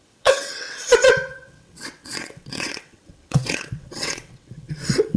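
A person's loud wordless vocal outbursts: yells or yelps with gliding pitch, broken by short breathy gasps, about a dozen in a row.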